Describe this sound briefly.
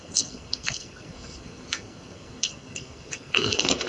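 Slime being squeezed and worked between the hands, making sharp, scattered clicks and pops.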